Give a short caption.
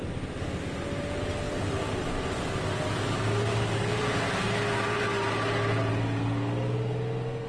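A 2017 Toyota Tacoma TRD Off-Road pickup's engine working as it drives through soft sand, its pitch rising and falling with the throttle.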